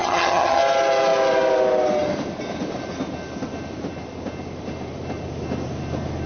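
Amtrak Talgo passenger train passing: the leading diesel locomotive sounds its horn in one long blast of about two seconds, its chord sliding slightly lower as it goes by. The Talgo cars then rumble past on the rails, and the low drone of the trailing locomotive's diesel engine comes in near the end.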